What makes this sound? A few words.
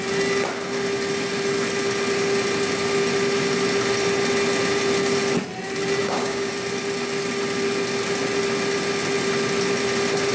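bowling machine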